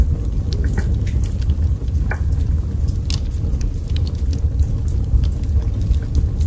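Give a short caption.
Wood fire burning in a fireplace.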